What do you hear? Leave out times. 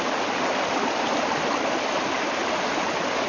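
Shallow rocky stream rushing and splashing over stones in a steady flow.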